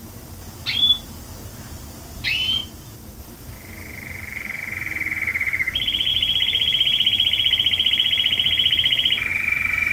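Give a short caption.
Domestic canary singing: a few short sweeping chirps.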